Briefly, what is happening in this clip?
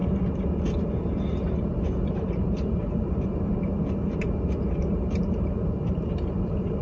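Steady low hum of a car interior.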